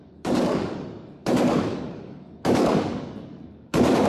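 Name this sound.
pistol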